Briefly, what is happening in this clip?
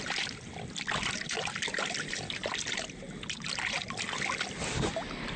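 Shallow lake water splashing and trickling against a rocky, gravelly shore, a run of irregular small splashes and clicks.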